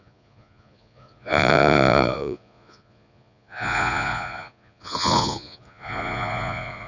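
Four hoarse, rasping vocal calls in a row, each about a second long, the first the loudest and falling in pitch.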